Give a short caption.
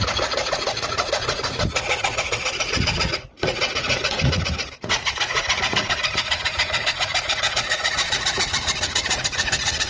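Scroll saw cutting a wooden board.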